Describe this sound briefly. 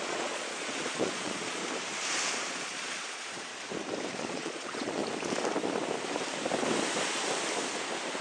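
Atlantic surf breaking and washing in foam over shoreline rocks, a steady rush that swells and eases as each wave comes in.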